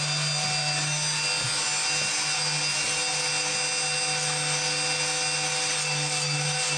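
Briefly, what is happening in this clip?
Dremel rotary tool running with a steady whine as it grinds down a dog's claws.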